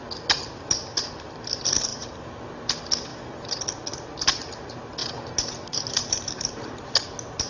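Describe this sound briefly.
Poker chips clicking as a seated player riffles and fiddles with a stack while he thinks: irregular clusters of sharp little clicks over a faint steady hum.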